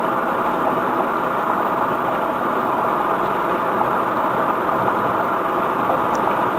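Steady car engine and road noise from a car being driven, an even rumble with no sudden events.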